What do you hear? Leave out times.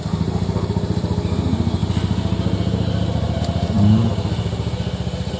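A small engine running steadily at idle, a fast even low pulse.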